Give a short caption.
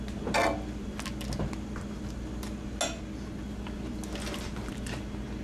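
A metal ladle clinking and scraping in a cast-iron skillet as thick curry is spooned onto a paper plate of rice.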